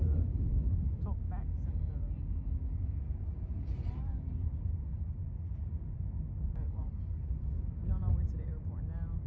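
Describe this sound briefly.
Steady low rumble of a moving car heard from inside the cabin, road and engine noise, with a few short stretches of quiet voice.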